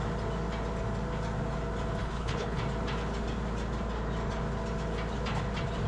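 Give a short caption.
Tractor engine running steadily while pulling a hay rake, with a constant clattering rattle of many quick clicks from the rake.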